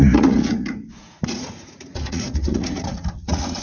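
Hand wire brush scrubbing flaking paint and surface rust off the steel sill of a van, in irregular strokes, with a single knock about a third of the way in.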